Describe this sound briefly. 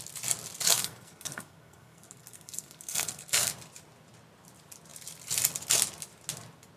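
Foil wrapper of a Topps Merlin trading-card pack crinkling and being torn open by hand: a string of brief, faint crackles and tears.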